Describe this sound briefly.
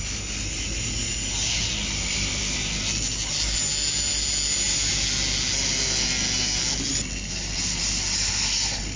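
Hand tools working metal in irregular rubbing or filing strokes, with a few clicks.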